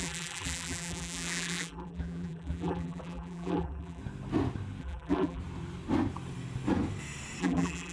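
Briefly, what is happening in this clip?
Spokane, Portland & Seattle 700, a 4-8-4 steam locomotive, starting away.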